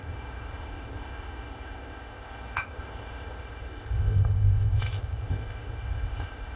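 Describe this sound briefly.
Dark squid broth dripping and trickling from bowls into a rice cooker's inner pot.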